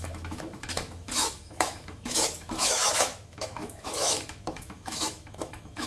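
Metal spoon scraping around a metal pan while stirring thick, sticky moong dal paste, an irregular scrape with each stroke, about one or two a second. The paste is thickened and off the heat, with ghee being worked in.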